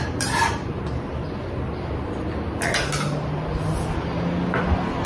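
A metal spoon scraping and clinking against a small bowl as beaten egg is scraped out of it. There are a few short scrapes, in pairs near the start, about two and a half seconds in and near the end, over a steady low background rumble.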